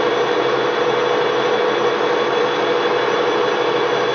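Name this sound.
lathe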